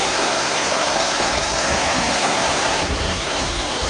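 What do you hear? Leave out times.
Shallow, stony river rushing steadily, with splashing as a rattan tray of pineapples is rinsed in the current.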